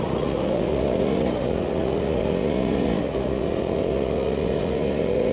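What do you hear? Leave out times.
Motorcycle engine pulling away from a standstill and accelerating up through the gears.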